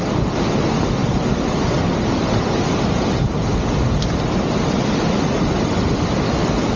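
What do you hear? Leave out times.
Steady rush of a waterfall and the river churning below it, an even unbroken roar of water, with some wind rumble on the microphone.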